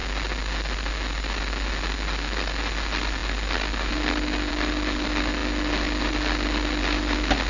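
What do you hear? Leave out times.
A steady, even hiss of static-like noise that starts abruptly.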